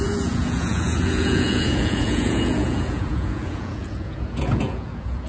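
A motor vehicle driving past: a broad engine and tyre noise that swells to its loudest about two seconds in, then fades away. A single click comes near the end.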